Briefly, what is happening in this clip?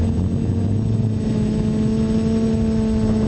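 TBS Discovery quadcopter's electric motors and propellers humming steadily with a thin high whine above, heard from the camera on board.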